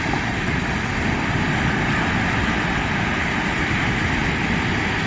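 Sea surf breaking and washing up on a sandy beach: a steady rushing hiss with a low rumble underneath, swelling slightly about two seconds in.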